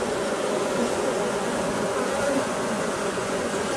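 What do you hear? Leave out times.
Steady hum of a honeybee colony buzzing in an opened top-bar hive.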